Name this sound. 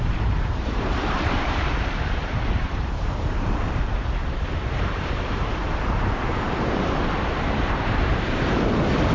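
ocean waves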